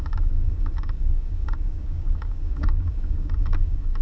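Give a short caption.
Suzuki Jimny driving on a bumpy dirt road: a steady low rumble with rapid clicking and rattling as it jolts over the ruts.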